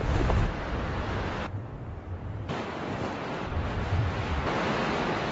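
Wind noise and rustling outdoors, a steady hiss with a low rumble. It drops abruptly to a quieter stretch about one and a half seconds in and comes back about a second later.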